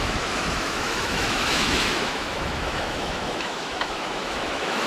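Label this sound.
ocean waves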